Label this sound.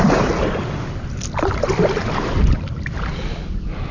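kayak paddle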